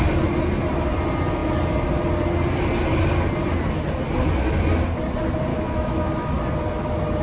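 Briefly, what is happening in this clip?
Dennis Trident double-decker bus's diesel engine and Voith automatic gearbox under way, heard from the upper deck: a steady low rumble with the engine note rising and falling as the throttle is pumped hard.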